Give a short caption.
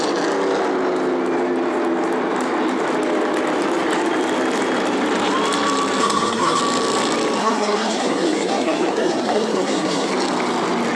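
Stock-car engines running at racing speed around an oval, several at once, their pitch sliding slowly up and down as the cars come past and go away.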